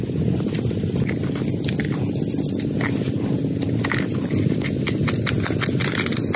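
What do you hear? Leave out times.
Pestle pounding garlic and red chilies in a wooden mortar: runs of quick, rhythmic knocks with short pauses between them.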